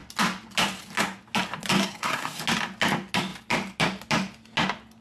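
A butter knife tapping a sheet of hard macadamia nut brittle to crack it into pieces: a steady run of sharp taps, about three a second.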